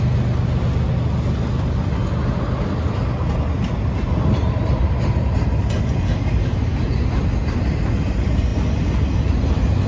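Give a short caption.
Freight train rolling past: continuous rumble and clatter of cars on the rails.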